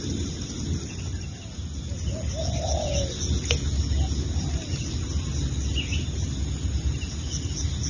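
Outdoor ambience: a steady, high-pitched insect trill pulsing rapidly, over a low rumble, with a few faint bird coos about two and a half seconds in.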